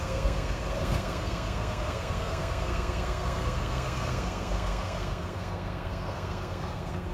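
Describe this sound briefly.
Volvo B9TL double-decker bus heard from inside while driving.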